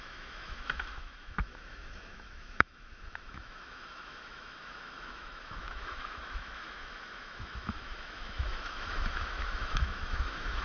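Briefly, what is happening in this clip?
Whitewater of a steep creek rushing and splashing around a kayak as it runs down rapids and a slide, with irregular splashes and low buffeting thumps, heard close up from a camera on the boat.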